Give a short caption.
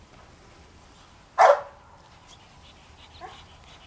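Two Labrador retrievers at rough play, barking and yipping.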